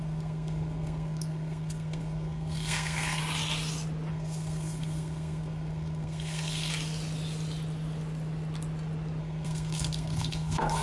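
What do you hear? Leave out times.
Kitchen cookware sounds.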